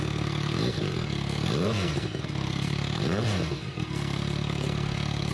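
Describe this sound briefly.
Yamaha MT-09 SP's three-cylinder engine idling through an Akrapovic exhaust with its db-killer baffle removed.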